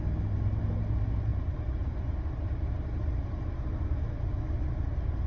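Car engine idling, a steady low rumble heard inside the cabin while stopped at a red light.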